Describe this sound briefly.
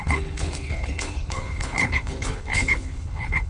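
A frog croaking in a string of short calls, often two in quick succession.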